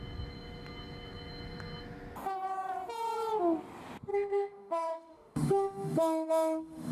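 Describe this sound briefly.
Train horns edited one after another.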